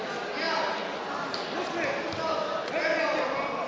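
Voices calling out and shouting, echoing in a large sports hall, with a few dull thumps of wrestlers' hands and feet on the mat.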